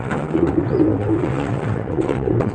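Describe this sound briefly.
Domestic pigeons cooing: a low, drawn-out coo with short pitched notes around it.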